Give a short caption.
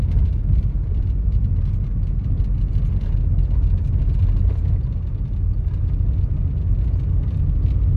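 Car engine and tyre noise heard from inside the cabin while driving. The engine note holds steady.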